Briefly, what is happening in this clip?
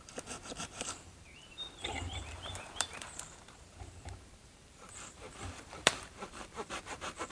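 Fiskars retractable hand saw with a 160 mm blade cutting through a branch about 5 cm thick: quick back-and-forth strokes of the teeth rasping through the wood.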